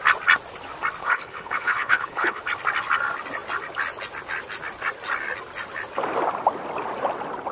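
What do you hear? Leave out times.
Ducks quacking.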